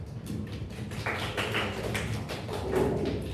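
Irregular knocks and taps with a scrape or two of chairs and desks as people shift about a classroom, busiest in the middle.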